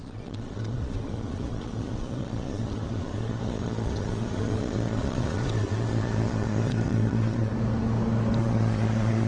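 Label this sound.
engine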